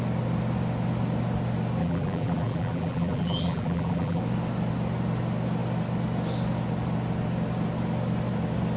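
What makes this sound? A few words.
machine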